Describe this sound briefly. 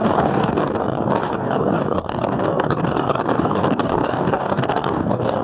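Steady rushing wind buffeting the microphone, flickering in level, with no engine note or voices.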